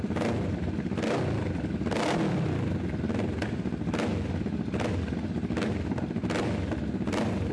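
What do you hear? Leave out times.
Honda Rebel 500 and Kawasaki Vulcan 650 parallel-twin engines running together through custom handmade exhausts, revved by hand.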